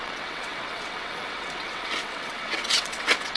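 Steady running noise inside a parked car's cabin, with a few faint clicks in the second half as someone eats salad with a plastic spoon.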